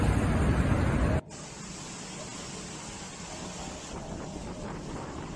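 Storm-force wind buffeting the microphone, a loud, dense rush that cuts off abruptly about a second in. A quieter, steady wind hiss follows.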